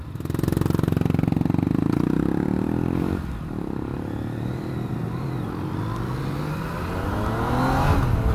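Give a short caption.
Yamaha MT-09's three-cylinder engine and wind noise heard from onboard.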